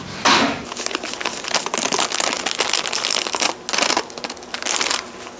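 Plastic sachet of chilli powder being torn open and then crinkling in bursts for several seconds as it is squeezed and shaken out.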